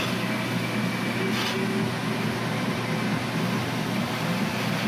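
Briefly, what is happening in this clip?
Wood lathe running with a steady motor hum.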